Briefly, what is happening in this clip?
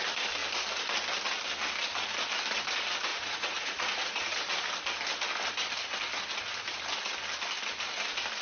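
Ice cubes rattling hard and fast inside a metal cocktail shaker being shaken, chilling a Tom Collins mix of gin, sugar syrup and lemon juice.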